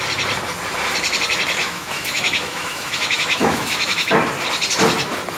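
Mynas calling: bursts of fast, harsh chattering, with three louder calls about halfway through.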